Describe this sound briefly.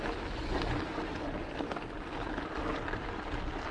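Mountain bike tyres rolling fast over a loose gravel road: a steady crunching hiss with small stones ticking.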